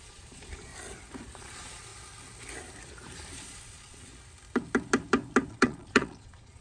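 Wooden spatula stirring chicken karahi in a clay pot, the curry simmering and sizzling at the stage where its oil separates from the gravy. About two-thirds of the way in comes a quick run of about eight sharp knocks, with one more near the end.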